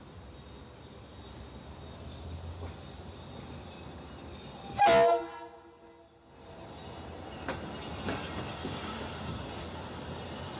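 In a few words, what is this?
train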